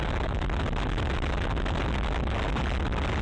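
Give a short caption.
Steady, loud rush of wind and road noise at the side window of a moving car, overloading the microphone, with the car's running underneath.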